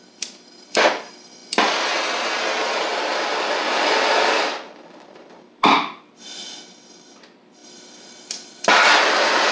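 Acetylene torch running off a B tank: a few sharp clicks, then a steady hiss for about three seconds that stops, a sharp pop about six seconds in, and the steady hiss starting again near the end.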